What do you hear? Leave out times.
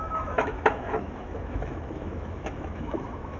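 Small metal clicks and knocks as the parts of a car starter motor are handled and fitted together.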